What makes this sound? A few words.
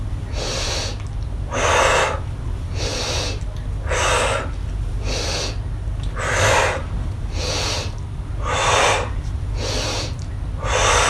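breathing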